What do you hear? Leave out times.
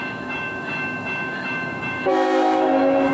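Railway level crossing: warning bells ring steadily while a train rumbles past.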